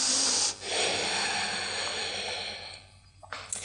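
A woman breathing faintly, two long breaths, the second fading away about two and a half seconds in, then a small click near the end.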